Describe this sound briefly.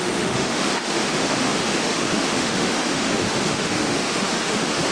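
Steady, loud rush of fast-flowing river water tumbling over falls close by.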